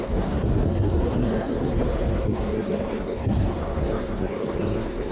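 Steady, high insect chorus from the mangroves, pulsing slightly, over a low rumble with a few soft knocks.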